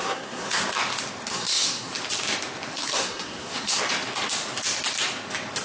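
Irregular crackling and clicking of a clear plastic protective sleeve on a laptop as it is unwrapped and handled.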